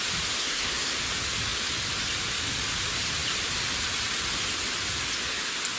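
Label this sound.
noise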